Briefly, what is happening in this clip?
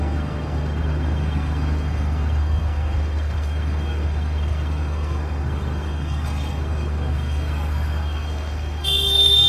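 Express passenger train rolling past and pulling away on the rails: a steady low rumble and hum that slowly fades as it recedes.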